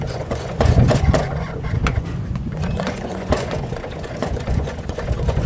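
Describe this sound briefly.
Suzuki AX100's small two-stroke single-cylinder engine running at idle: a fast, even mechanical clatter.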